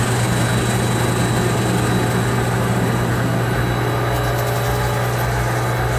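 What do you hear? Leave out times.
Vevor MX 400 mini lathe running.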